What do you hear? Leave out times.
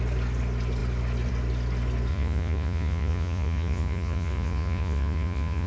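Aquarium filter return splashing and trickling into the tank's water, with a steady low hum from the filter pump.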